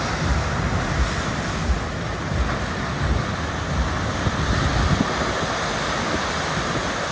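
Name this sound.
ocean waves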